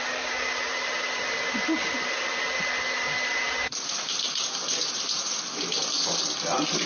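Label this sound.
water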